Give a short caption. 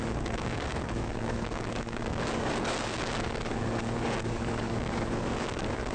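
Scooter engine running at a steady pace while riding, a constant drone that holds its pitch, with wind rushing over the microphone.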